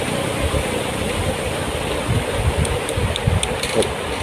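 Steady rushing of flowing river water, with low irregular rumbles and a few faint light clicks about three seconds in.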